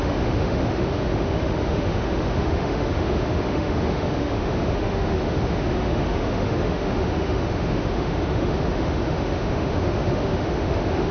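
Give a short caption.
Floodwater from a large dam's open spillway gates pouring into the river below in a continuous roar, heaviest in the low range and unchanging throughout: a high-volume flood release to lower the reservoir after heavy rain.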